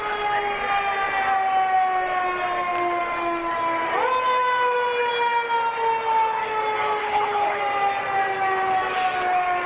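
Fire truck siren sounding in long glides: each one rises quickly in pitch and then falls slowly over several seconds. A fresh rise comes about four seconds in.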